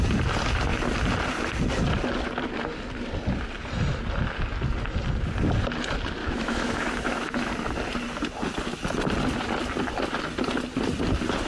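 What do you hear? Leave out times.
Mountain bike riding down a rocky dirt trail: wind rushing over the microphone and tyres rolling over dirt and rock, with scattered sharp knocks and rattles as the bike hits bumps.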